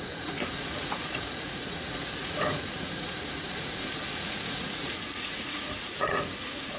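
Butter melting and sizzling in a hot pan: a steady hiss that sets in about half a second in, with a few light knocks as a silicone spatula stirs it around.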